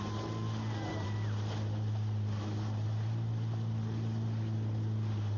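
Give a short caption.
Jet ski engine running steadily at speed.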